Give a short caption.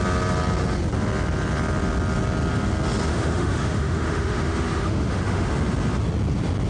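Wind rushing over the microphone on a Yamaha sport bike at about 110 km/h in high gear.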